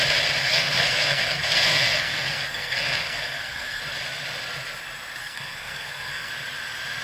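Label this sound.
motorcycle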